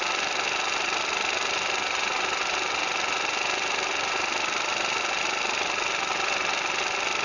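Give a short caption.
Rex RS 450 scooter's single-cylinder four-stroke engine idling steadily as the carburettor's idle air-mixture screw is slowly turned back out to set the idle mixture.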